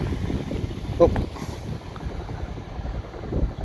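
Wind buffeting the phone's microphone: an uneven low rumble with no steady engine tone.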